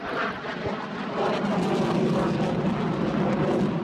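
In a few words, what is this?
jet aircraft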